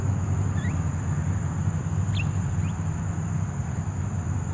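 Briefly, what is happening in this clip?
Steady high-pitched chirring of insects, with a few brief bird chirps.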